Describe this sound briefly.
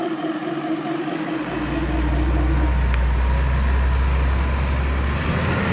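Mantled howler monkeys roaring: long, deep, drawn-out calls that overlap.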